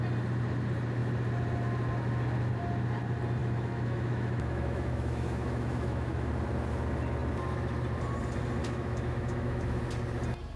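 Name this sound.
boat engine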